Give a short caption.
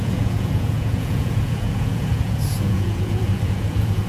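Car driving on a road, heard from inside the cabin.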